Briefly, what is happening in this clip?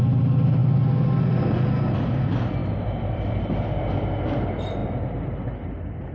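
Class 68 diesel locomotive 68013, with Class 57 57301 coupled behind, pulling out and passing close by under power.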